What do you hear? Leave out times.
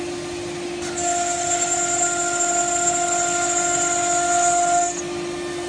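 CNC router spindle running at a steady high-pitched whine.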